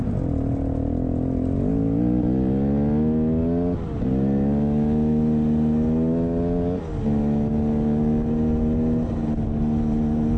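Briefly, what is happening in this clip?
Off-road motorcycle engine pulling hard along a dirt trail.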